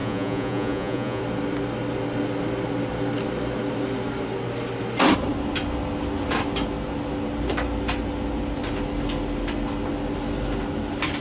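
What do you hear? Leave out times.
A steady electrical hum.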